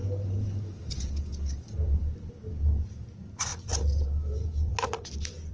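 Ginger cat crunching dry kibble: three bursts of crisp crunching clicks, about a second apart, over a low rumble.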